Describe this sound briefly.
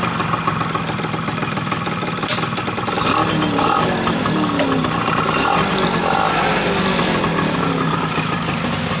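Yamaha F1Z 110 two-stroke single-cylinder motorcycle engine idling steadily, revved briefly several times with the throttle, rising and falling in pitch.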